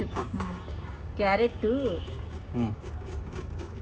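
Brief speech, with faint scraping as a carrot is rubbed against a stainless steel grater in the pauses.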